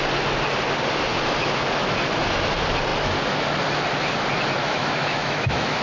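Steady rushing of sea surf and wind, with one short low thump near the end.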